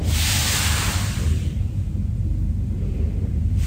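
A woman breathing out audibly during a Pilates seated spine stretch, curving forward: one long breath of about a second and a half near the start and another beginning near the end, over a steady low hum.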